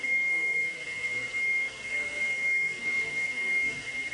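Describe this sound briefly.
A single steady high-pitched tone holding one pitch over a background hiss.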